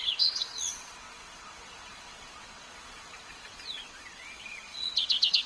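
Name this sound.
common redstart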